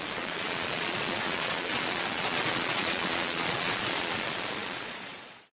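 Fast river water rushing over rocks in rapids, a steady dense wash of white-water noise. It swells slightly, then fades out and stops abruptly about five and a half seconds in.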